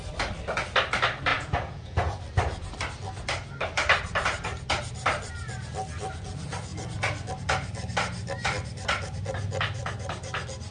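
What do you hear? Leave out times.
Rubbing and scraping strokes on rough teak wood, irregular and coming in short runs of a few strokes at a time.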